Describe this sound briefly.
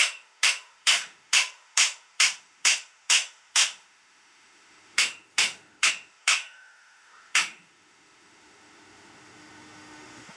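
A hammer striking the metal exhaust-fan frame to seat it in the hole cut in the food truck's wall.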